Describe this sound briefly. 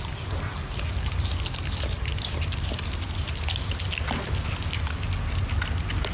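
German Shepherd chewing and gnawing a chunk of raw steak, with irregular short clicks and smacks of teeth and mouth over a steady low hum.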